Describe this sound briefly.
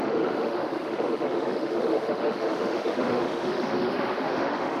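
A steady, even rushing noise with a low rumble, without pause or sharp events.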